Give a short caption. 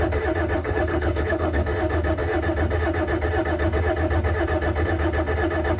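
Electric oil priming pump of a TRD 152E dry-sump system running steadily with a strong low hum, switched on with the ignition to build oil pressure before the engine is started.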